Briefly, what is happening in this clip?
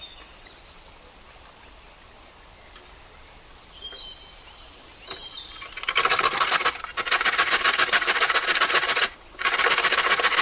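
Small kitchen handling noises and light clicks, with birds chirping in the background.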